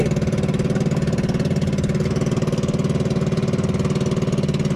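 Small boat engine running steadily at an even speed.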